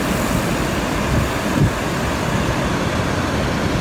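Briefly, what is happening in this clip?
Steady rush of river water pouring over a weir.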